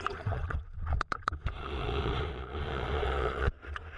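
Shallow water splashing and sloshing right at a camera sitting at the waterline. There are a few sharp knocks about a second in, then a steady rushing wash of water that cuts off suddenly near the end.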